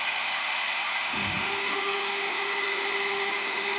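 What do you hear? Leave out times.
Small CNC mill's electric spindle spinning up.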